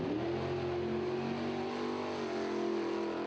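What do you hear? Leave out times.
Drag-racing car engines running steadily at the starting line.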